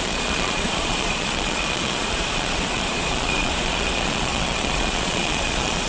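The Alaknanda River in monsoon flood, its swollen, muddy rapids rushing steadily over boulders.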